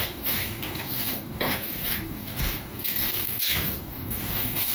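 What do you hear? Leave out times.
Household handling sounds of a room being tidied: a string of irregular light knocks, clicks and rustles as objects are picked up, moved and set down on a table and tatami floor.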